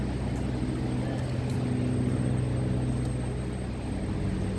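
Steady low mechanical drone of running machinery, even in pitch.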